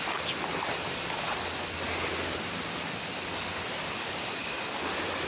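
Insects trilling in high-pitched pulses about a second long, each followed by a short break, repeating roughly every second and a half.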